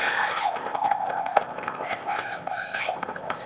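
Spectators shouting and yelling over each other during a youth football play, several high voices calling out long held shouts, with sharp clicks mixed in; the shouting dies down near the end.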